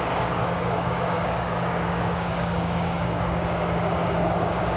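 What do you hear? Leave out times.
Airport apron noise.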